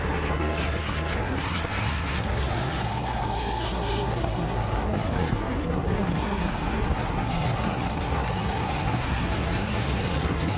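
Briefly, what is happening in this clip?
Racing kart engine running hard at race pace, heard onboard with heavy wind noise on the microphone; a continuous loud drone whose pitch shifts slightly as the kart goes through the corners.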